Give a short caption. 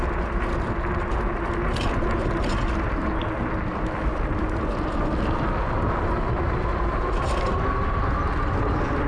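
Wind rushing over the microphone and tyre noise from a bicycle riding on pavement, with a steady whine that slowly drifts in pitch.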